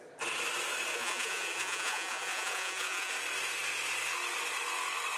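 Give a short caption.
Corded electric power tool running on a wooden board, its motor giving a steady high whine.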